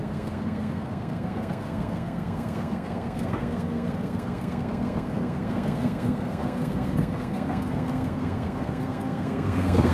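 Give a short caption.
Steady engine drone and road noise inside the cab of a heavy vehicle driving along a highway.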